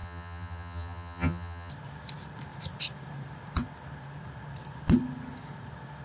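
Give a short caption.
Small Lego-compatible plastic bricks being handled and snapped together by hand: irregular sharp clicks and clacks, some in quick pairs.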